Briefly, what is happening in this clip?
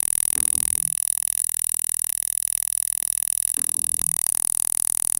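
40 Hz tone for gamma-frequency sound therapy.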